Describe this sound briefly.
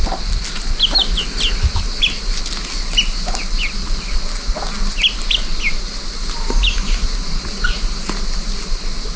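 Free-range chickens foraging.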